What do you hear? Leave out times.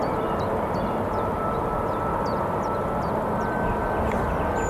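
Distant jet aircraft engine noise at an airport.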